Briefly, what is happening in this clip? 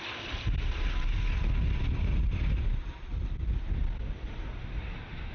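Jet airliner's engines on a landing pass, a steady rushing noise with a faint whine, heavily buffeted by gusts of wind hitting the microphone.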